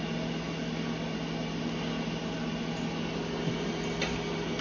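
Steady low electrical hum of a running household appliance motor, with a couple of faint small ticks.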